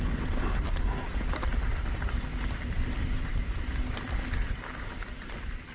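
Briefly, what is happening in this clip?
Mountain bike rolling along a loose, gravelly dirt trail: tyres crunching over the grit and the bike rattling, with wind buffeting the microphone.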